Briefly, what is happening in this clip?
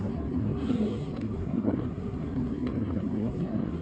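Steady wind rumble buffeting a bicycle-mounted camera's microphone while riding, a dense low noise with a few faint knocks from bumps in the path.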